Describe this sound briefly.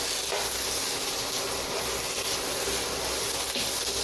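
Eggs and sardine-chili paste sizzling in a non-stick wok while a wooden spatula stirs and scrambles them, the hiss swelling with each round of stirring. Several sharp knocks of the spatula against the pan stand out.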